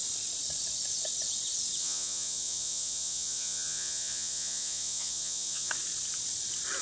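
Steady, high-pitched chorus of insects singing in summer woodland, with a couple of faint clicks.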